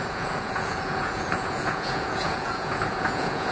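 R160 subway train running through a tunnel, heard from inside the car: a steady rumble of wheels on rail, with scattered clicks from the track and a thin steady tone above it.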